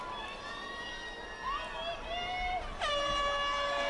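Crowd members shouting and cheering, then an air horn blasts one steady held note about three seconds in, lasting over a second.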